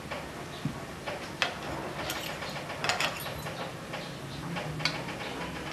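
Metal fork and spoon clicking and scraping against a plate as noodles are twirled and lifted, a few sharp clinks in irregular spacing, over a low steady hum.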